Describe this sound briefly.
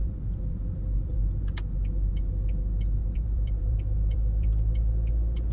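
Steady road and engine rumble of a car heard from inside the cabin while driving.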